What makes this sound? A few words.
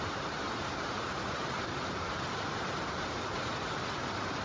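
waterfall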